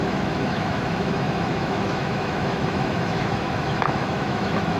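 Steady low background rumble, with a single short click about four seconds in from the plastic industrial plug and socket being handled.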